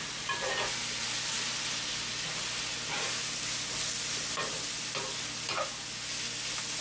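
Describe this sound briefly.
Riced cauliflower frying in a hot pan as it is stirred: a steady sizzle, broken by a few sharp knocks and scrapes of the stirring utensil against the pan.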